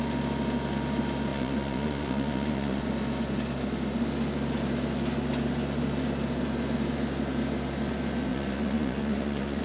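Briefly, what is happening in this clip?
Compact diesel tractor engine running steadily at a constant speed.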